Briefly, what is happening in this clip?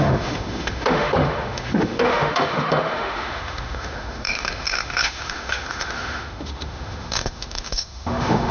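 Irregular metallic clinks, knocks and rattles of hand tools and loose steel suspension hardware being handled during front-suspension teardown.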